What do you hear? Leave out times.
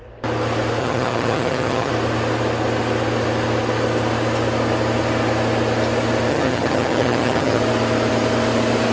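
Farm tractor's diesel engine running steadily while pulling a potato planter through a field. It is heard in several cut-together shots.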